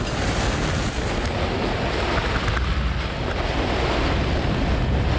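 Storm wind from a microburst blowing hard across a sailboat and buffeting the microphone, a steady heavy rush with rough, whitecapped water around the hull.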